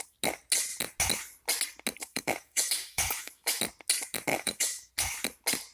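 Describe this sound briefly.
Beatboxing.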